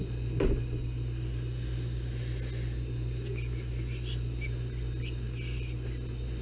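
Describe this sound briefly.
A steady low hum.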